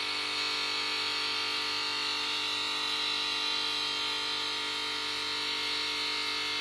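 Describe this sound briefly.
OSC-Titan CNC 5-axis bridge saw's blade, tilted for a bevel, cutting through a stone slab: a loud, steady grinding whine with several held high tones.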